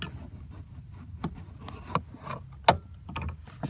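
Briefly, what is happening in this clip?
Scattered plastic clicks and small knocks as a screwdriver pries a yellow seat-airbag connector off its bracket under a car seat.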